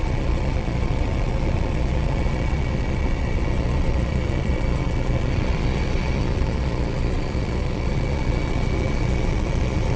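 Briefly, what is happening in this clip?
Helicopter in steady cruise heard from inside the cockpit: a loud, even rotor and engine drone with fast low pulsing and a thin steady high whine, unchanging throughout.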